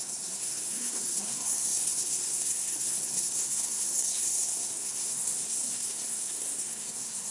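Garden hose with a pistol-grip spray nozzle spraying water onto a vegetable bed: a steady high hiss.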